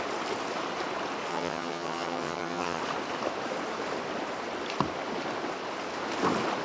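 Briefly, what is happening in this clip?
Whitewater river rapids rushing steadily in an even, unbroken roar of water.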